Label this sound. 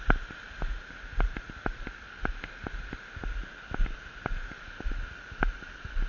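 footsteps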